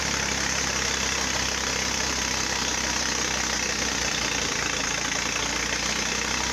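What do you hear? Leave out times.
Wheat thresher running steadily, driven by an Eicher 485 tractor's three-cylinder diesel engine: one continuous mechanical din of engine and threshing machinery at an even level.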